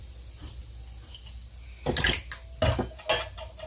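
A metal spoon knocking and scraping inside a tin can as canned tomatoes are spooned out. A few sharp knocks start about two seconds in, followed by quicker, lighter taps with a faint ring.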